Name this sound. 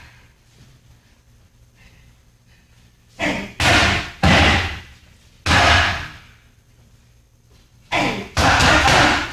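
pad strikes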